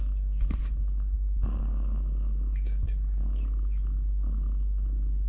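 Domestic tabby cat, a mother cat that has just given birth, purring steadily while being stroked, with a few soft rustles from the bedding.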